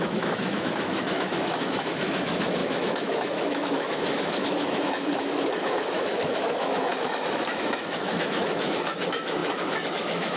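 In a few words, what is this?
steam locomotive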